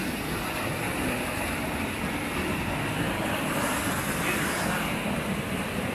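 Stream water rushing and splashing through a small cascade between granite rocks, a steady rushing noise that grows a little louder about three seconds in.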